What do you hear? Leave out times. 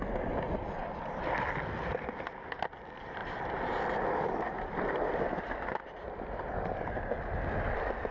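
Skateboard wheels rolling over concrete: a continuous gritty rumble that swells and eases as the board speeds up and slows, broken by a few sharp clicks.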